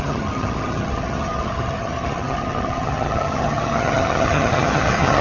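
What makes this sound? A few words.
truck engine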